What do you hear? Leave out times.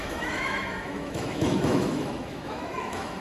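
Shorinji Kempo paired demonstration: short sharp shouts and thuds of feet and bodies landing on foam floor mats, echoing in a large hall.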